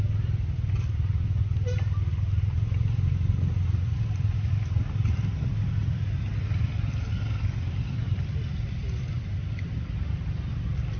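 Wind buffeting the microphone: a steady low rumble, with a few faint clicks and taps.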